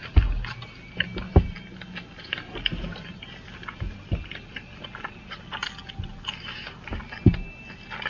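Close-up eating sounds: chewing and wet mouth smacks on cheese-covered animal-style fries, with many small clicks and a few sharp low thumps. Near the end, fingers being licked.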